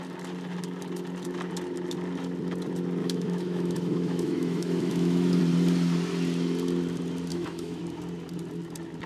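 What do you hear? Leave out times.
Small hard wheels of a plastic toddler trike clattering and ticking over a concrete sidewalk, with street traffic behind.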